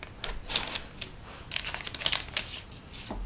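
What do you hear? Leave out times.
Metal bench scraper pressed down through shortbread dough onto parchment paper: a series of short cuts and scrapes with the paper crinkling.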